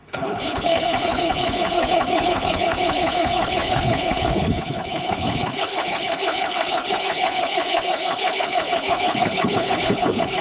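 David Brown 996 tractor's diesel engine cranked over on its starter motor for about ten seconds without catching, a steady rhythmic cranking that starts suddenly and cuts off near the end.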